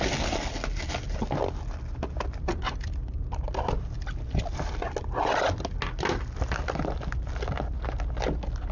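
A sealed cardboard trading-card box being unwrapped and opened by hand: plastic shrink wrap crinkling and tearing, then cardboard scraping and knocking as the lid comes off and the packs are lifted out. There is a louder rustle about five seconds in and many sharp clicks throughout.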